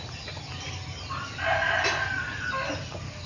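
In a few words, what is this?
chicken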